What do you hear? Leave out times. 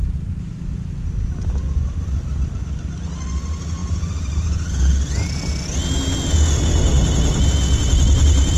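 Electric motor and geared drivetrain of an RC rock crawler whining under throttle while the truck is stuck on a dirt mound.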